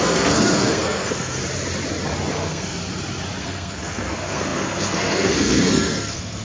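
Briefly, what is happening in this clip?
Ocean surf breaking.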